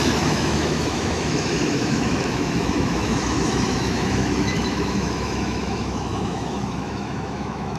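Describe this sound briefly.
Steady rumble of highway traffic.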